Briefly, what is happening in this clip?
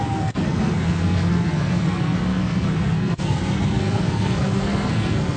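Loud, steady street noise with a deep rumble and a siren wailing faintly.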